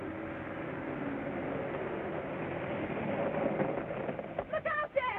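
An old touring car's engine running as it draws nearer: a steady, rough noise that grows slowly louder for about five seconds.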